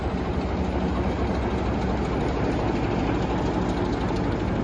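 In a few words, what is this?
diesel locomotive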